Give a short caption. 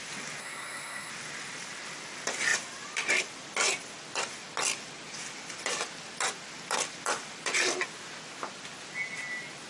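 Metal spatula scraping and clacking against a steel wok while beef pieces are stir-fried in oil, over a faint sizzle. The clacks come in two quick runs.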